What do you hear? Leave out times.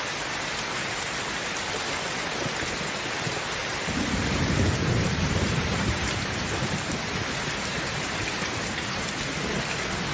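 Steady rain falling through a thunderstorm, with low rolling thunder underneath.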